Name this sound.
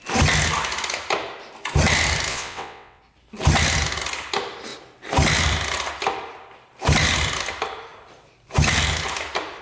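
motorcycle engine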